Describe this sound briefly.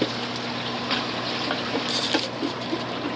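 Aquarium pumps and filter water running steadily with a low hum. Light, scattered clicks and knocks sound over it, from plastic pitchers and bags being handled.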